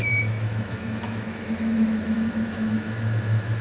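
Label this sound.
machine hum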